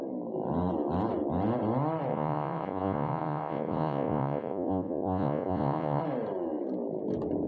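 Chainsaw cutting through a thick tree limb, its engine pitch rising and falling again and again as the chain slows in the wood and picks up speed. Near the end the sound turns rougher as the limb is cut through.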